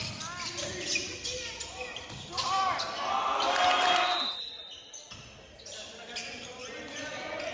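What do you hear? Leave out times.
Basketball dribbled on a hardwood gym floor, with sneakers squeaking and players' voices ringing in a large gym.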